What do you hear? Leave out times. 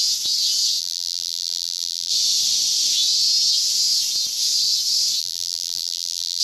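Cicadas singing: a steady, high-pitched buzzing drone that does not break.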